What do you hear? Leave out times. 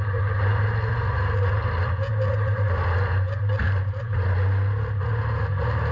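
A Slingshot race car's engine at racing speed, heard through its onboard camera.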